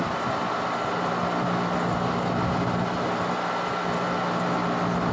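Steady low mechanical hum with a faint thin high tone, unchanging throughout.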